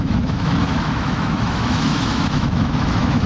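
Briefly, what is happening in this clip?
Wind buffeting the microphone: a steady, uneven low rumble.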